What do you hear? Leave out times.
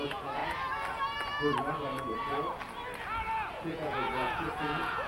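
Crowd noise at a youth football game: many overlapping voices of spectators and young players calling and shouting, several of them high-pitched, over a steady background hubbub.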